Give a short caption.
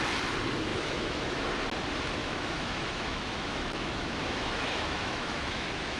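RS-25 liquid-hydrogen/liquid-oxygen rocket engine firing steadily during a static hot-fire test: a continuous, even rushing noise with no change in pitch, growing slightly louder over the span.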